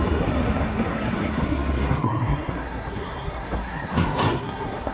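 Caterpillar 992C wheel loader at work: a steady low diesel rumble with drawn-out high metallic squeals. There are a few sharp knocks in the second half.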